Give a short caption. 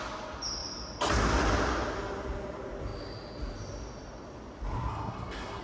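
Racquetball play: the hard rubber ball cracking off racquet and walls, echoing in the enclosed court.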